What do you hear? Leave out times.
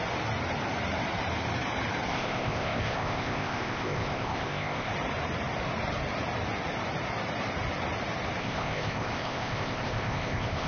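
Muddy flash-flood water rushing fast down a street: a steady, loud rush of turbulent water.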